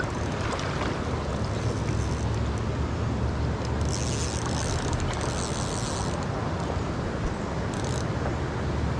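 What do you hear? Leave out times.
Steady rush of flowing spring-creek water mixed with wind on the microphone, with a low rumble underneath.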